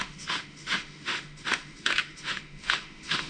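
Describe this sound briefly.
Hand-twisted pepper mill grinding peppercorns.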